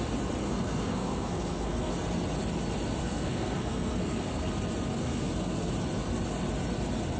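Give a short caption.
Jet airliner's engines running at idle close by.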